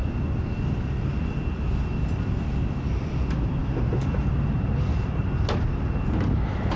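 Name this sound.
ambient noise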